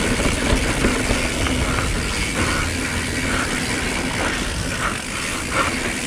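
Mountain bike rolling fast down a dirt singletrack. A steady rush of tyre noise on loose dirt and air noise, with a few faint knocks and rattles from the bike.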